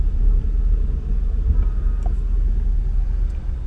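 Ford F-250 Super Duty pickup's engine idling, a steady low rumble heard from inside the cab.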